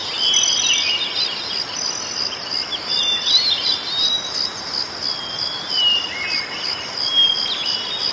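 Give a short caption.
Steady, high-pitched insect trilling, like a cricket or cicada chorus, with birds chirping and whistling now and then.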